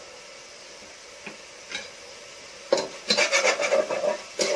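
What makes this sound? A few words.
stirring spatula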